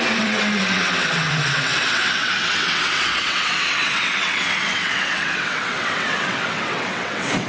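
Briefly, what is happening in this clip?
Honda Civic Si's 2.4-litre four-cylinder engine making a full-throttle dyno pull on a chassis dyno.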